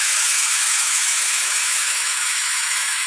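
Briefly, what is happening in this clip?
Fish-sauce, sugar and seasoning mixture sizzling in hot oil in a pan with frying garlic and shallots.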